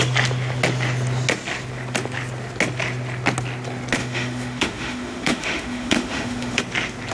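Honour guards' boots striking a stone pavement in slow, measured marching step: sharp, evenly spaced strikes about every two-thirds of a second, with fainter footsteps between them and a steady low hum underneath.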